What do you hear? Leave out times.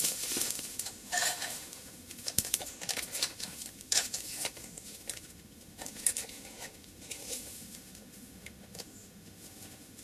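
Close-up handling noise from making a bait of honey, butter and fish oil on gauze: scattered small clicks, taps and rustles.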